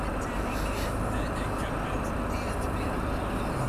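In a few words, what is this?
car interior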